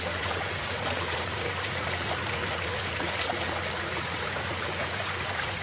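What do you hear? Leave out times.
Background soundtrack of steady rushing, stream-like flowing water.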